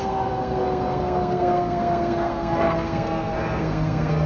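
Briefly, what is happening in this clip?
Class 08 diesel shunter's six-cylinder English Electric engine running as it hauls coaches toward the listener, growing steadily louder.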